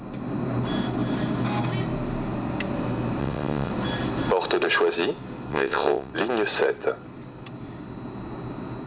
RadioFreeRobots T3 Porte de Choisy
Paris, France